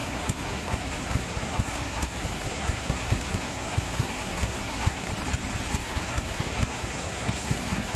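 Sawmill engine running steadily at idle, with a fast, even low throb.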